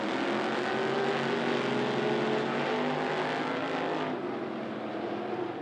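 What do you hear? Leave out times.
Street stock race cars' V8 engines running as a line of cars passes on a dirt oval, the engine pitch rising and falling.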